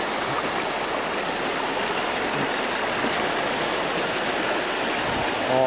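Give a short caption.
Mountain stream rushing over boulders and small cascades, a steady wash of water.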